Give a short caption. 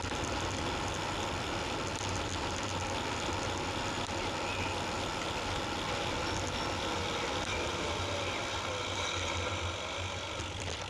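Wind buffeting a bicycle-mounted action camera's microphone at speed, over the steady rumble of tyres on tarmac, with occasional short knocks from bumps in the road.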